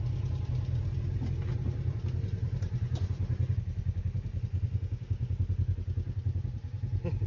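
Polaris RZR XP 1000 side-by-side's engine idling steadily with a rapid, even low pulse, with a couple of faint clicks.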